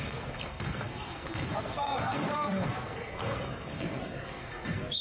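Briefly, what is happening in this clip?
A basketball being dribbled and bouncing on a gym floor, with people talking in the background throughout.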